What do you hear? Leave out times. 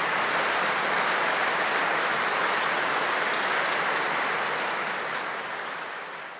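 Audience applauding steadily.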